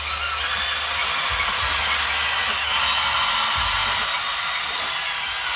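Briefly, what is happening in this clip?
Small electric motors and gears of a radio-controlled toy excavator whirring steadily as it drives on its tracks and works its arm.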